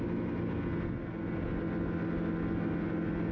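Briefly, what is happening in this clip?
Snowmobile engine running at a steady pitch, heard on board from the rider's helmet camera.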